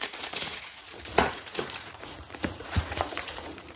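Hands rummaging through foam packing peanuts in a cardboard box, rustling, as a plastic-bagged item is lifted out. A sharper knock comes about one and a half seconds in.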